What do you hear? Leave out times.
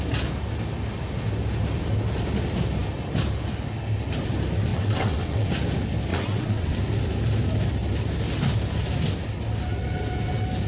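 Two passenger trains crossing on adjacent tracks, with the coaches of one running close past the other: a steady loud rumble with the clickety-clack of wheels over rail joints, sharp clicks coming at irregular intervals.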